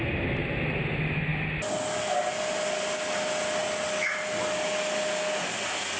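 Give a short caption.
Haas CNC vertical mill roughing a metal block with an end mill under flood coolant.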